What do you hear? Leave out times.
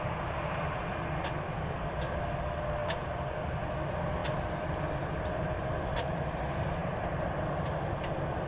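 Airbus ACJ318's twin jet engines at taxi power, a steady rumble under a steady whine, as the jet taxis.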